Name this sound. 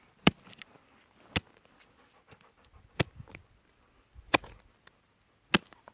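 hoe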